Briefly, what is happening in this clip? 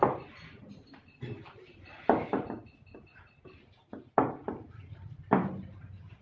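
Sharp knocks on a dark stone skirting strip being tapped into place along the base of a wall.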